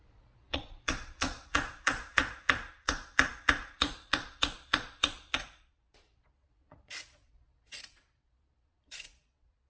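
Hammer tapping on the metal housing of a 1960s ride-on mower gearbox: a quick, even run of about sixteen blows, some three a second, then three sharper, ringing taps about a second apart.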